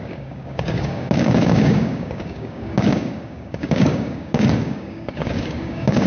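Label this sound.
fireworks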